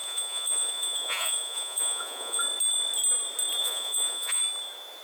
Goats at Santorini, Grecja - (54) XY Goats bells and coughing
XY stereo recording of a herd of goats with bells, with one.... coughing or having hiccups.
ZoomH2n